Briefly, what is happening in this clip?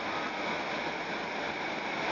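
Steady road and tyre noise from inside a moving car cruising on a paved two-lane road.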